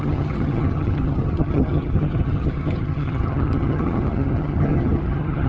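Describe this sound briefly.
Wind rushing over the microphone of a moving bicycle, with steady tyre and road noise from riding along a paved road.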